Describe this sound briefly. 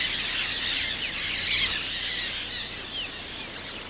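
A flock of parrots chattering: a dense mass of short chirping calls.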